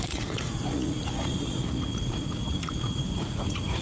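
Juicy watermelon being bitten and chewed, with a few short wet crunches, the loudest just after the start.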